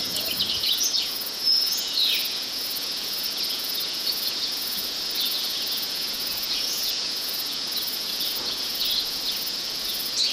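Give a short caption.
Countryside ambience: a steady high insect trill, like crickets.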